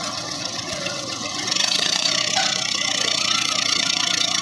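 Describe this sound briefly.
Fairground dragon swing ride's machinery running with a steady mechanical drone, with faint rising and falling voices of riders over it.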